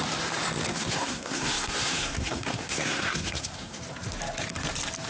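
Dry brush and twigs crackling and scraping as someone pushes through on foot, with steps crunching in dead leaves. The cracks are irregular, the sharpest about three seconds in.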